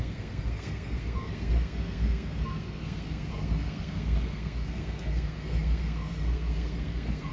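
Low, uneven rumble of a handheld phone microphone being carried and jostled while walking, over a steady low hum. Faint short beeps come now and then in the background.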